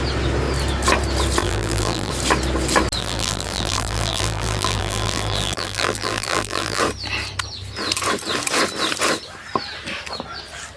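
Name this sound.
grinding stone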